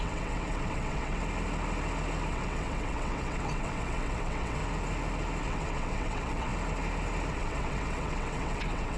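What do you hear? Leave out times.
Oliver 1650 tractor's six-cylinder diesel engine idling steadily, soon after a cold start.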